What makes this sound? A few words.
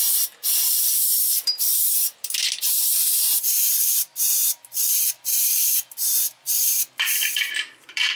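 spray paint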